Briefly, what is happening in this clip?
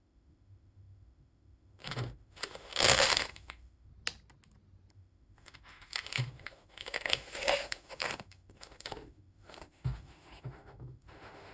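Plastic candy and snack wrappers crinkling and being torn open by hand, in irregular bursts with short pauses.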